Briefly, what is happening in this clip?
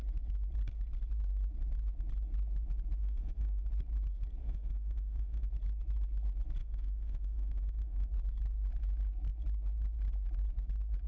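Cyclocross bike riding over bumpy grass, heard through a handlebar-mounted action camera: a loud, steady low rumble of wind and vibration on the microphone, with frequent small clicks and rattles from the bike.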